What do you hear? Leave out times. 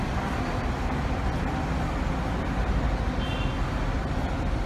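Outdoor road traffic with large coaches and buses running past.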